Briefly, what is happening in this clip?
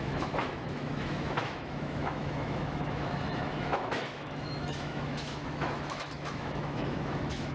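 Froedge lumber chain conveyors and unscrambler running, with a steady low machine hum under frequent, irregular knocks and clatter of green boards dropping and sliding along the chains.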